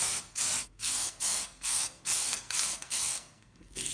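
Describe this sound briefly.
Hand sanding the primed steel handle of a corner pipe wrench with a sanding pad.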